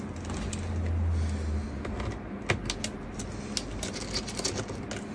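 A T5 precision screwdriver working the screws of a laptop's bottom case, with handling noise. There is a brief low rumble about half a second in, then scattered small clicks and ticks.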